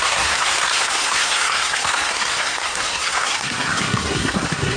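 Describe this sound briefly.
A packed crowd of hybrid magur catfish splashing and churning at the water surface as they feed, a steady watery crackle of many small splashes.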